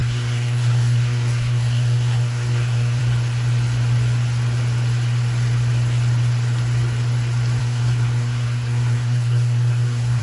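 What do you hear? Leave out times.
Ground beef frying in a skillet, a steady sizzle under a loud, steady low hum.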